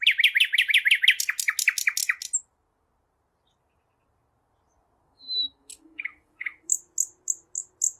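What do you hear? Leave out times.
Nightingale singing.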